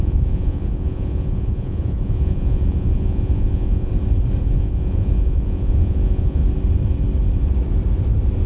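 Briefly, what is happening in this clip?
Yamaha F250 four-stroke outboard driving a Cobia 237 center console at speed, a steady engine drone over a continuous rush of wind and water.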